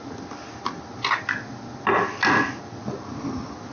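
Metal spoon stirring beet juice in a container, giving a few faint clinks and scrapes, the loudest pair about two seconds in.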